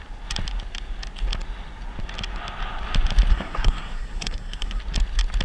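Mountain bike ridden fast down a rough dirt trail: irregular rattling knocks and clicks from the bike, several a second, over tyre noise and wind buffeting the helmet-camera microphone. About three seconds in, a louder stretch of clatter as the bike crosses a wooden plank bridge.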